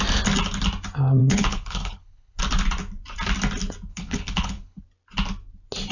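Typing on a computer keyboard: quick runs of keystrokes with two short pauses.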